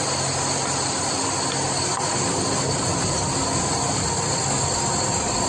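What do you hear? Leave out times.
A steady, high, pulsing chorus of insects chirping in the grass.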